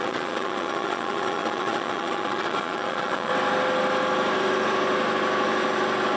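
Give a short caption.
A motor running steadily: an unchanging mechanical drone with several steady tones.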